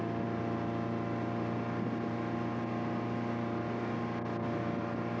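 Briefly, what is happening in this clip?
Motorboat engine running steadily at towing speed, with water rushing in the wake and wind on the microphone.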